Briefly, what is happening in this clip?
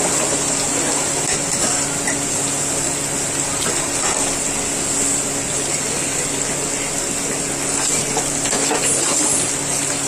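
Wet ground herb paste sizzling and frothing in hot coconut oil in an aluminium pot, a steady hiss that slowly eases. A metal spoon clicks against the pot now and then.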